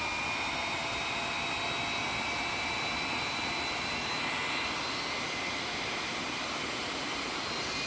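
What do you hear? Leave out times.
Westinghouse J34 turbojet running revved all the way up.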